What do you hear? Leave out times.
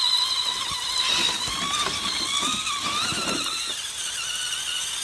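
Whine of RC crawler trucks' electric motors and geared drivetrains, rising and falling in pitch with the throttle as they drive through mud. A few low thumps come in along the way.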